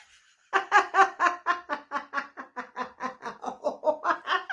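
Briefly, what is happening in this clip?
A woman laughing heartily on an imaginary phone in a laughter-yoga 'phone laughter' exercise. It opens with a drawn-out falling exclamation.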